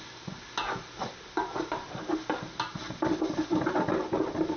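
Wooden spoon stirring and scraping diced bacon around the bottom of a large metal stockpot, in irregular scrapes and knocks that come thicker in the second half, over a light sizzle of the bacon starting to fry.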